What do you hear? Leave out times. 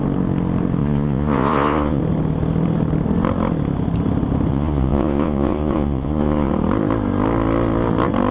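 Kawasaki KLX450R single-cylinder four-stroke dirt bike engine heard from the rider's helmet while riding a motocross track, its revs rising and falling over and over as the rider works the throttle. A few short bursts of hiss come through along the way.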